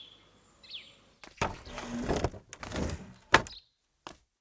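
A few bird chirps, then about two seconds of rustling and scraping that ends in one sharp knock.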